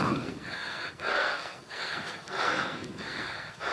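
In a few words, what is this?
breathing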